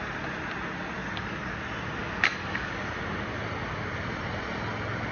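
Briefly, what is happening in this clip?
Steady hum of city road traffic.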